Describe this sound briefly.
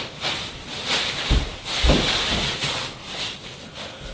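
Homemade glue slime being handled and worked by hand: irregular soft squishing and rustling, with a few light knocks on the table.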